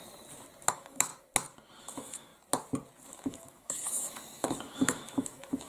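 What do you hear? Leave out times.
A metal spoon stirring and mashing soft ice cream and cake crumbs in a glazed ceramic bowl: a soft scraping with irregular clinks of the spoon against the bowl.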